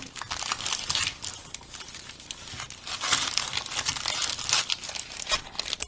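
Wrappers of sealed trading card packs crinkling and crackling as a stack of packs is handled and reshuffled, a pack swapped into it.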